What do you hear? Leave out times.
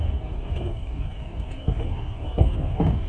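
Passenger train carriage in motion, heard from inside: a steady low rumble of wheels on rails, with irregular sharp knocks and clacks.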